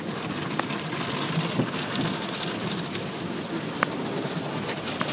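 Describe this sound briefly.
Automatic tunnel car wash heard from inside the car: a steady hiss of water spray and cloth brushes washing over the body, with scattered small taps.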